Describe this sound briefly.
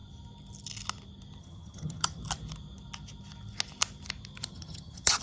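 Protective plastic film being peeled and pulled off a new Apple Watch SE: scattered crinkles and sharp clicks.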